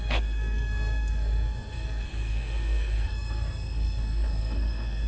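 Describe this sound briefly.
Powered tender-garage door on a Princess V42 motor yacht closing. There are a few clicks as the switch is pressed.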